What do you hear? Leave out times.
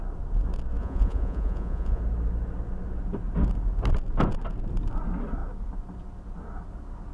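Truck cab interior noise while driving: a steady low engine and road rumble, with a few sharp knocks.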